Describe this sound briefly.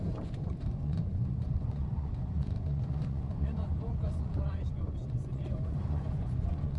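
A small hatchback's engine heard from inside the cabin during a timed slalom run, the revs going up and down as the car is driven through the cones.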